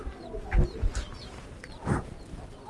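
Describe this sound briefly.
Chickens clucking faintly in the background, with small chirps above them and a few short, soft knocks.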